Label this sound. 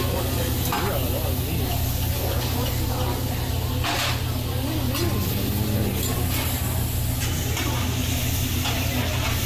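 griddle sizzle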